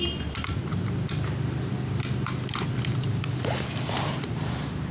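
Canon EOS 5 film SLR's controls being worked by hand: a handful of short, sharp, separate clicks in the first three seconds.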